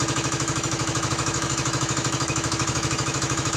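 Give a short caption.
An engine running steadily at one constant speed, with a fast, even beat throughout.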